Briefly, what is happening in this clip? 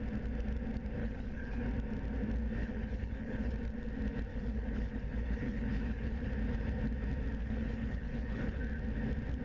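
Steady drone of a John Deere S680 combine's 13.5-litre six-cylinder diesel and threshing machinery while harvesting corn, heard from inside the closed cab. Several steady tones sit over a heavy low rumble.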